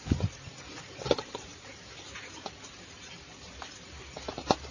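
Light knocks and clicks of a plastic bottle and plastic pipe being handled on a tabletop: a dull thud about a third of a second in, a sharper knock just over a second in, and a few small clicks near the end.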